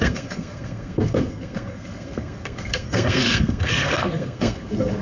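Metal UPS chassis being handled on a workbench: a few sharp knocks, two close together about one and a half seconds in and another near the end, with a stretch of scraping and rubbing in between.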